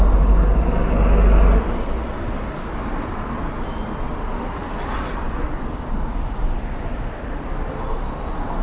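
City street traffic: vehicles passing, with a heavy low rumble for the first two seconds that then drops away, over a steady wash of road noise. A few faint high-pitched tones come in around the middle.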